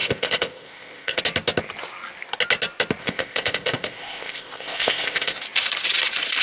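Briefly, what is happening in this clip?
Small hammer tapping a nail used as a makeshift punch to drive a 1/16-inch roll pin out of a rifle's rear-sight collar: quick runs of light metallic taps with pauses between them.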